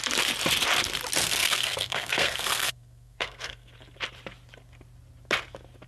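Plastic wrapping crinkling and tearing as it is pulled off by hand, cutting off abruptly about two and a half seconds in. After that, a few light clicks of a clear plastic case being handled.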